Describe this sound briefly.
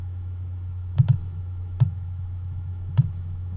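Clicks of a computer mouse and keyboard.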